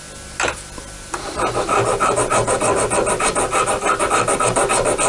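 Fine file worked in rapid, even strokes along the edge of a soldered, laminated model-locomotive coupling rod clamped in a small vise, taking off excess solder and neatening the joint. The filing starts about one and a half seconds in, after a couple of faint clicks.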